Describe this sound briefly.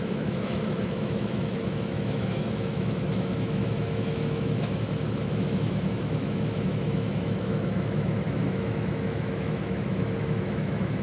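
Engine and road noise of a moving vehicle heard from inside its cab.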